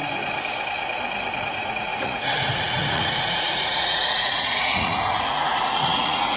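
Engine sound of a radio-controlled model Steyr 6300 tractor running steadily while it pulls a tipper trailer through sand. About two and a half seconds in it grows louder, with a higher whine on top.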